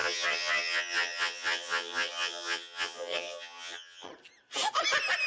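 Women laughing hard in rapid, high-pitched bursts, with a short break about four seconds in before the laughter picks up again.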